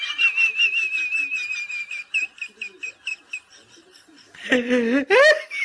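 A high, wavering whistle that breaks into short chirps. About five seconds in, a loud voice-like yell rises sharply in pitch, and then the high whistle comes back.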